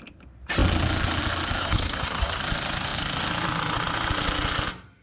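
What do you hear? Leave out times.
Cordless power driver with a Torx T40 bit running the screws that hold a charcoal canister into a truck's frame rail. There are three runs.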